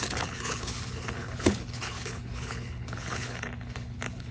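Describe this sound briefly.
Kraft packing paper crinkling and rustling irregularly as a bobcat shifts around inside the cardboard box beneath it.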